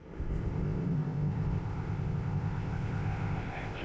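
Engine and road noise heard inside the cabin of a 2017 Ford Mustang cruising at steady speed: a steady low drone, a little louder from about a second in.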